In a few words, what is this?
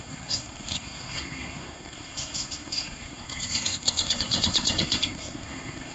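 nuthatch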